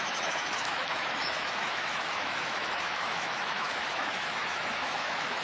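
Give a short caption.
Steady rain falling: an even hiss with scattered faint drip ticks.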